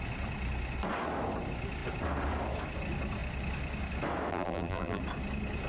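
Crawler excavator's diesel engine working hard with a steady high hydraulic whine, while its bucket forces a large steel casing pipe onto a steel dump-truck bed, steel grinding and banging against steel in noisy stretches.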